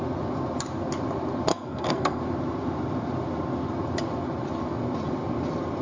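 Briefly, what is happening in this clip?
A steady fan hum runs under a few light clicks and knocks of a plastic spoon against a nonstick pan as coconut milk is stirred.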